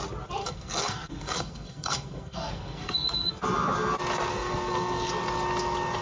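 A knife chopping ginger root on a wooden cutting board, sharp chops about twice a second. About three and a half seconds in, a Jocuu slow masticating juicer's motor takes over, running with a steady hum as its auger crushes the ginger.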